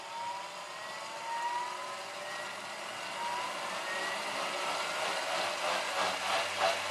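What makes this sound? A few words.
food processor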